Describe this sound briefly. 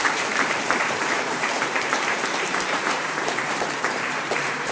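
A large audience applauding a finished poetry reading.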